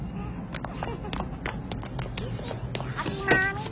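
A scatter of sharp clicks and knocks, then about three and a half seconds in a short, loud, wavering high-pitched cry.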